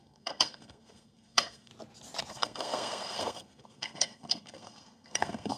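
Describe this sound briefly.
Cast bismuth-lead-tin low-melt solder ingots clinking and knocking against one another as they are handled and stacked. A dozen or so sharp, irregular clinks.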